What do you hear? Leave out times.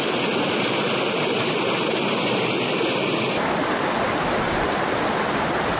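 Steady rushing noise of a waterfall and its stream.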